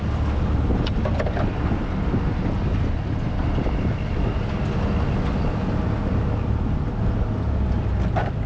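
Wind rumbling over the microphone in an open boat, a steady low buffeting with a faint steady hum in the middle, and a few light knocks about a second in and again near the end.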